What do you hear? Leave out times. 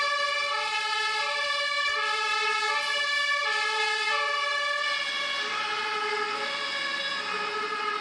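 German fire-engine two-tone sirens (Martinshorn) on vehicles turning out.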